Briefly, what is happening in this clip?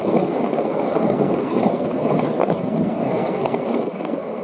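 Skateboard wheels rolling on a concrete street.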